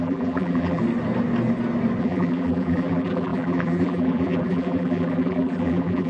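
Large commercial planetary stand mixer comes on abruptly and runs with a loud, steady motor-and-gear hum, its spiral dough hook turning through a bowl of slime mixture.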